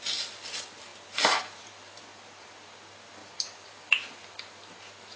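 A kitchen knife made from an old saw blade chopping onion on a wooden cutting board: about half a dozen faint, irregular taps of the blade on the board, the loudest about a second in.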